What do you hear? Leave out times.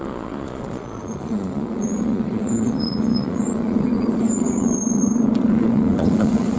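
A bus pulling in to the stop and idling.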